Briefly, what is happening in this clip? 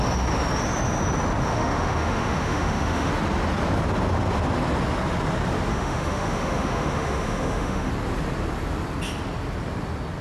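Road traffic on a multi-lane city street.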